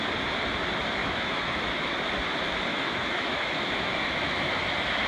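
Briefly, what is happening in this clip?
Rushing mountain creek tumbling over rocks, a steady whoosh of white water.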